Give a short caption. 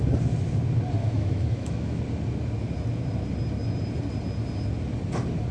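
Cummins ISL9 inline-six diesel of a NABI 40-foot transit bus, heard from on board, running steadily with a low drone.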